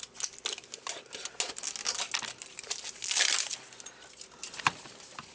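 Plastic wrap on a mini figure canister being torn along its tear strip and crinkled by hand, with many small crackles, a longer rip a little past halfway and a sharp click near the end.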